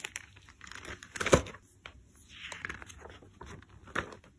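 Hardcover picture book in a plastic library jacket being opened and its pages turned: irregular crinkling and rustling of plastic and paper, with the sharpest rustle about one and a half seconds in and a few light clicks near the end.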